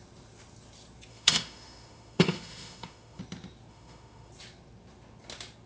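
Kitchen handling noises: a sharp click about one and a half seconds in, then a clunk as a frying pan of scrambled eggs is set down on a glass-top stove, followed by a few lighter knocks.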